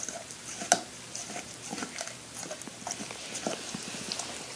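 A nine-month-old Saint Bernard gnawing a large chew bone: faint, irregular clicks and scrapes of teeth on the bone, with one sharper click about a second in.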